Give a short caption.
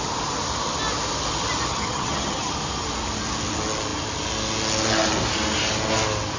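High-pressure washer jet spraying water across a truck's flatbed deck: a steady hiss with a machine hum underneath.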